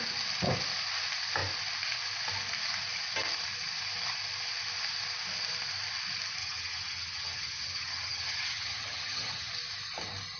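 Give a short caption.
Vermicelli and mushrooms sizzling in a pan of seasoned sauce on a gas burner, stirred with a wooden spoon that knocks now and then against the pan, as the vermicelli cooks and soaks up the liquid.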